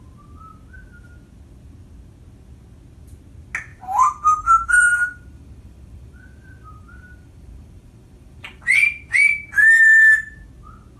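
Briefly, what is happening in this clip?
Timneh African grey parrot whistling.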